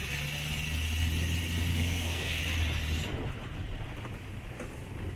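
Engine of a small canal boat running steadily under way, with a broad hiss of water and wind over it. About three seconds in, the highest part of the hiss cuts off suddenly and the engine hum sounds weaker.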